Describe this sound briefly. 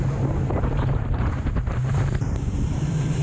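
Atlantic 85 rigid inflatable lifeboat running at speed through a choppy sea: a steady drone from its twin outboard engines under heavy wind buffeting on the microphone, with rushing water.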